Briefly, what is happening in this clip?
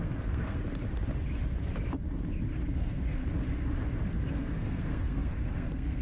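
Heavy wind buffeting on a bike-mounted action camera's microphone as the road bike races at speed, a loud steady rumble.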